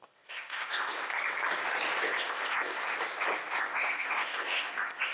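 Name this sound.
applause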